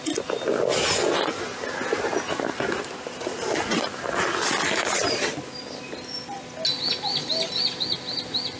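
Scuffing and scraping close to the ground, twice: about a second in and again around five seconds. Later a bird calls a quick repeated high chirp, about four notes a second, for a couple of seconds.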